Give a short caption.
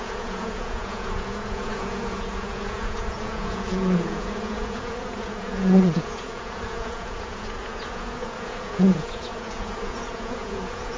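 Many honey bees buzzing around a feeder: a steady hum of wings, with single bees flying close past several times, each swelling louder and bending in pitch as it goes by.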